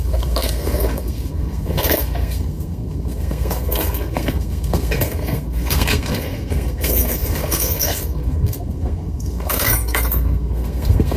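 Handling noise close to the microphone: scattered clicks, taps and rustles of small objects and clothing being moved about, over a low steady hum, with a louder cluster of clicks about nine and a half seconds in.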